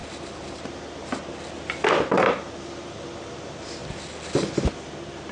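A cleaver scraping and knocking on a plastic cutting board while sliced taro is scooped off it into a plastic bowl: a few scattered clatters, the loudest cluster about two seconds in.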